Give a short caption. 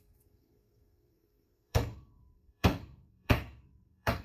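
Hammer driving the pin through a distributor drive gear into its shaft.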